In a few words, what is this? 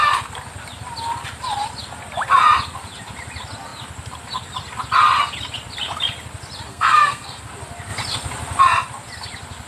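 bird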